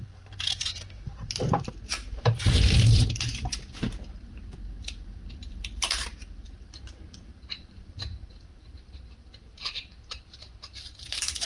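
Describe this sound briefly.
Scattered brief rustles, scrapes and clicks of food being handled, with near-silent gaps between them.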